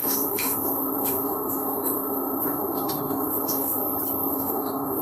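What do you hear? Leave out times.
Malpuas frying in hot ghee: a faint steady sizzle with many small scattered pops and crackles.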